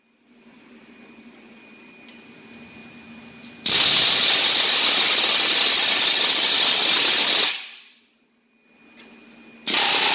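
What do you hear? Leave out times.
Pneumatic air hammer running in four bursts.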